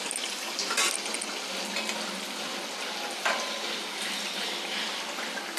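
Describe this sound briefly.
Banana appam deep-frying in hot oil in a kadai, a steady sizzle throughout. Several sharp metal clinks of a utensil against the pan cut through it.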